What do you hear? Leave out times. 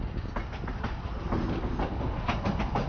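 Narrow-gauge passenger car rolling along, its wheels clacking and rumbling over the rail joints.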